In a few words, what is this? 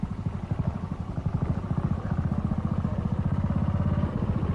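motorcycle engine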